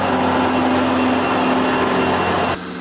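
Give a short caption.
Steady mechanical hum and hiss, slowly growing louder.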